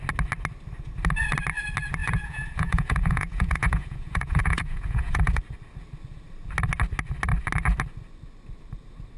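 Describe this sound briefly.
Mountain bike descending a rough dirt singletrack, picked up by a helmet-mounted camera: runs of loud rattling and clatter from the tyres and bike over the bumpy trail, with quieter rolling stretches between them.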